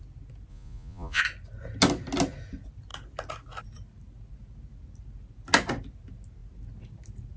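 Cooked lobster shell cracking and snapping as it is picked apart by hand: a sharp crack about one and a half seconds in, a quick cluster of cracks and clicks between two and four seconds, and one more sharp crack near six seconds.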